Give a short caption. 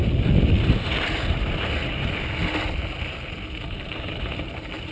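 Wind buffeting a helmet camera's microphone while a mountain bike rolls down a dirt singletrack.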